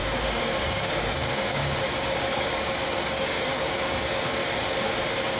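Laser cutter running while cutting plywood: the air-assist compressor blowing air across the beam makes a steady hiss, with a constant mid-pitched hum.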